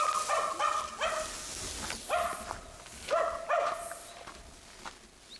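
A dog barking repeatedly, faint, about once a second, in short groups that stop a little after three and a half seconds in.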